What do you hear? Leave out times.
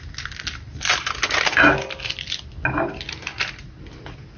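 Soldering tools being handled on a wooden table.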